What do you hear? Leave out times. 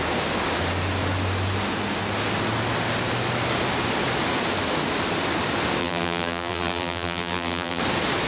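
Steady rushing noise of the sea breaking on a beach, with a low engine rumble from cars passing on the seafront road that swells and fades.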